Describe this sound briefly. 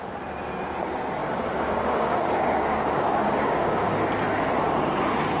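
A motor vehicle passing by.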